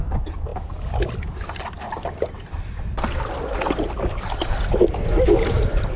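Wind rumbling on the microphone over water splashing and sloshing as a stand-up paddle board is paddled and then waded beside in shallow water, with short splashes scattered throughout and busier sloshing from about halfway in.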